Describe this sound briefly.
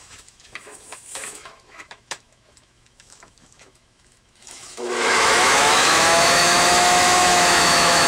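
A few light clicks and knocks as the Hoover Decade 80 upright vacuum is handled.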